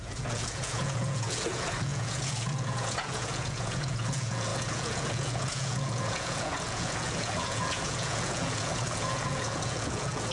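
Strong typhoon wind blowing across the camcorder microphone: a steady rushing noise with a heavy low rumble underneath.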